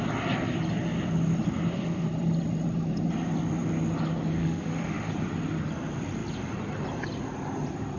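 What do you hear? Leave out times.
Twin-turboprop airliner on final approach to land, its engines and propellers droning with a steady low hum.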